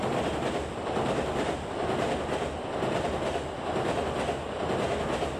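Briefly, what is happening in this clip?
E001 series 'Train Suite Shiki-shima' passenger train passing, its wheels clattering over the rail joints.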